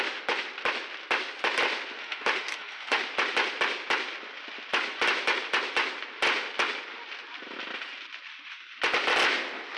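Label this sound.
fireworks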